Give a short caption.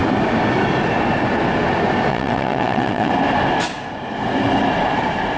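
PKP Intercity passenger coaches rolling past on the track with a steady rumble of wheels.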